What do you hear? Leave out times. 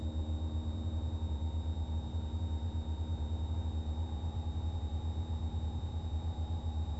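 Single-engine piston light aircraft's engine and propeller droning steadily in cruise power, heard inside the cockpit. A thin, steady high tone runs above the drone.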